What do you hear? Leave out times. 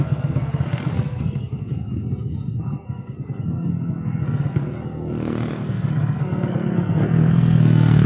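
A motorcycle engine running, with a low, rapidly pulsing hum.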